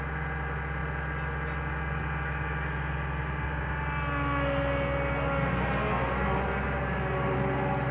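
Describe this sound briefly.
John Deere combine harvester's diesel engine running as the machine drives slowly away.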